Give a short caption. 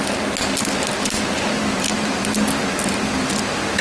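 Scattered sharp clicks and light metallic taps at irregular intervals.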